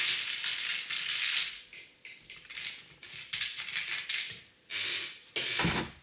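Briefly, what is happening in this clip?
Small plastic LEGO pieces clattering and clicking as hands rummage through a plastic parts tray and handle bricks on a baseplate, in irregular bursts.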